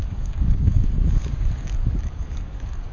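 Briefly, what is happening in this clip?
Digging a plug out of grassy turf with a hand digger and bare hands: irregular scraping, tearing roots and crumbling dirt close to the microphone, with wind rumbling on the mic.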